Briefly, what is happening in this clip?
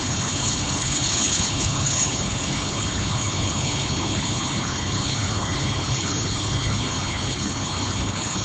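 Steady drone of a moored livestock carrier ship's onboard machinery: a low hum with a faint high whine over it, unchanging throughout.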